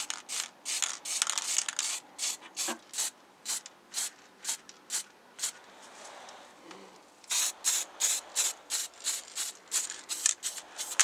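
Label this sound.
hand rubbing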